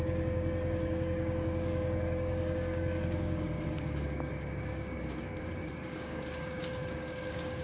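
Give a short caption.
Inside a moving bus, a steady, high-pitched mechanical whine that the rider takes for an odd fan noise.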